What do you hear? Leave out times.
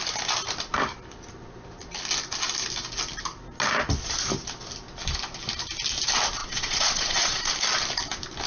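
A box cutter slitting open a sealed trading-card box, with sharp clicks and knocks as the box is handled on a table.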